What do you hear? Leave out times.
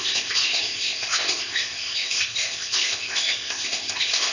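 Flat steel spatula scraping and clinking against an aluminium kadhai while stirring pieces of jaggery melting in ghee, with short metallic rings.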